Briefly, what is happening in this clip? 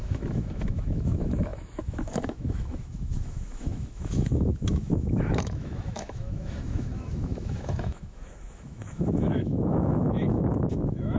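Wind buffeting the microphone in uneven low rumbles, with rustling and footsteps as the camera is carried through dry grass.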